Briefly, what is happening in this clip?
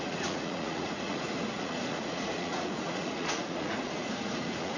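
Freight train hopper wagons rolling past at close range: a steady, loud rumble and rattle of wheels and running gear, with a few sharp clicks over the rail joints.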